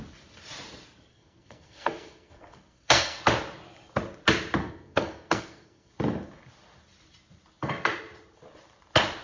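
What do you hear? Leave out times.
Hammering on hardwood floor boards being installed.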